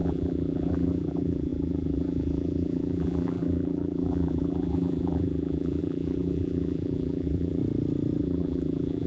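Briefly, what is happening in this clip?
Motorcycle engine running at a steady speed while riding.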